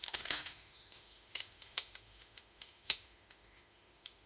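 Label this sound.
clicks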